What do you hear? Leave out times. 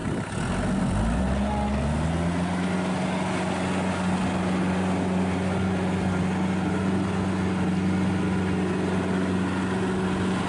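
Kubota L4740 compact tractor's diesel engine running under way.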